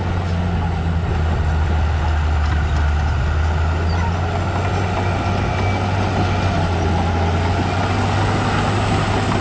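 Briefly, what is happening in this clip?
Heavy diesel engine of an earthmoving machine running steadily at work.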